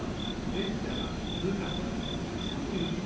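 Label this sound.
cricket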